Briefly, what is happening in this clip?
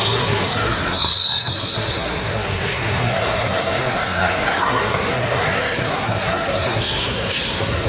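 Basketball game in a large gym: a basketball bouncing on the hardwood floor under steady crowd and player chatter.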